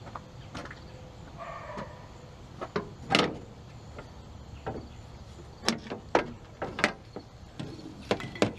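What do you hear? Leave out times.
Rubber hood-to-cowl weatherstrip being pulled off a Dodge Dakota's cowl by hand, its plastic retaining clips popping out in a run of sharp snaps and clicks.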